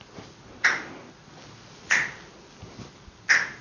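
A person breathing out in short, soft puffs, three times about a second and a quarter apart, in time with rhythmic arm movements during exercise.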